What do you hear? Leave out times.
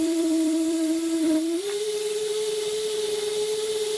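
Scattered clicks and scraping as masking tape is pulled and the plate is handled.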